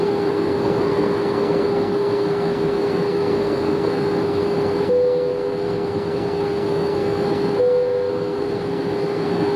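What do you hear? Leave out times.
Airliner cabin noise during descent: a steady rushing roar with a constant droning tone from the engines.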